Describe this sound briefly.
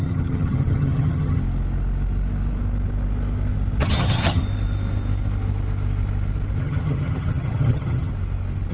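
Vehicle engine running under way with tyre and road noise, its pitch rising and falling.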